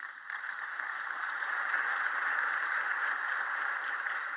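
Audience applauding: steady clapping that builds over the first second.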